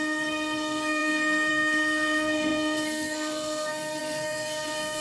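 Spindle of a home-built PrintNC CNC router cutting 17 mm construction plywood with a 6 mm two-flute end mill, ramping down in steps on a contour roughing pass: a steady whine of several held tones over the hiss of the cut. A brighter high hiss comes in about two and a half seconds in.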